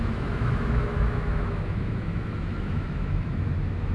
Dongda Rd., Hsinchu - Train traveling through
Train traveling through, Traffic Noise, Sony PCM D50 + Soundman OKM II